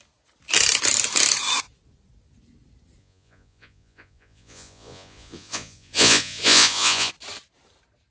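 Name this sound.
impact wrench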